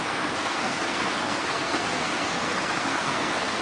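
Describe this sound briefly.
Small cascade of a rocky creek pouring over boulders: a steady rush of falling water.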